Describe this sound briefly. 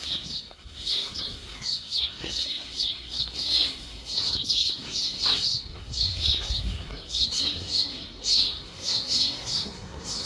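Small birds chirping.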